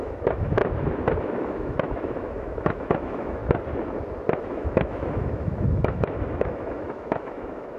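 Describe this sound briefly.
Professional fireworks display: a steady run of sharp bangs from bursting shells.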